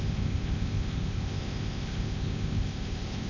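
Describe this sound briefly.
Helicopter engine and rotor noise heard from inside the cabin: a loud, steady drone with a heavy low rumble and a few faint, even whining tones above it.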